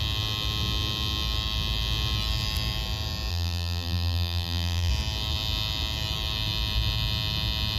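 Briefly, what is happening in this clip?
Pen-style tattoo machine running with a steady buzz as its needle works red ink into skin.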